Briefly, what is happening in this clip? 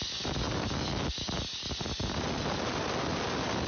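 Handheld steam cleaner jetting steam through its scraper attachment onto a burnt-on spot on floor tile: a steady, loud hiss with an uneven crackle underneath.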